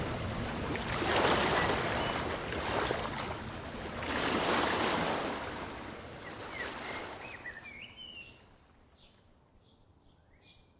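Small waves washing onto a sandy shore, swelling twice and fading out about seven seconds in, with a few faint bird chirps as it fades.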